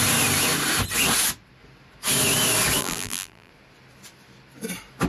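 A DeWalt cordless drill boring through the car's steel floor pan in two bursts of about a second each, enlarging a roll-bar mounting hole in stages toward 3/8 inch. A couple of short knocks follow near the end.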